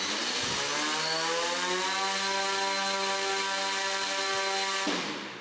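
Hexacopter's six brushless motors, props flipped over, spinning up under load for a compassmot interference test: a whine rising in pitch over about two seconds, held steady at full throttle, then throttled back quickly and fading near the end.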